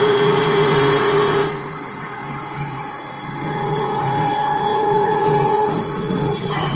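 High-speed spindle of an fcarve PCB Master CNC machine running with a steady whine as it drills through four stacked PCBs. The sound shifts about one and a half seconds in and again near the end.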